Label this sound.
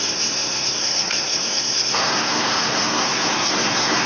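cicadas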